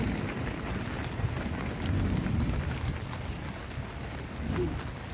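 Steady rain falling, with scattered fine drop ticks over a low rumble.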